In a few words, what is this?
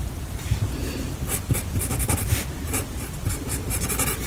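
pencil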